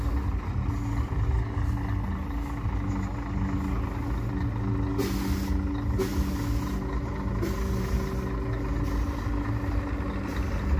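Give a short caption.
Scania 113 truck's diesel engine running steadily.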